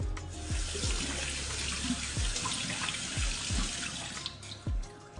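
Kitchen tap running into a sink: a steady rush of water that starts just under half a second in and stops about four seconds later.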